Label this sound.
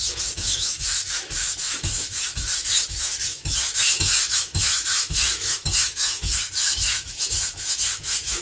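knife sharpening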